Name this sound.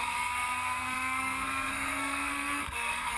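race car engine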